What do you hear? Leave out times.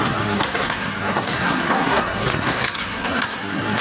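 Tracked hydraulic excavator demolishing a wood-framed, sheet-metal-sided building. The engine runs steadily and its high whine drops and rises a few times as the machine works.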